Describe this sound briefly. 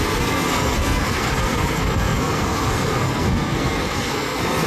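Wind rumbling on the microphone over small waves washing in the shallows.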